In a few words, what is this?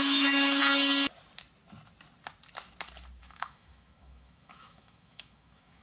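multi-tool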